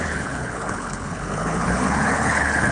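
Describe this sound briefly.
Jeep Wrangler JK's engine revving hard in repeated rises and falls as it drives through deep mud, with the tyres churning and spraying mud.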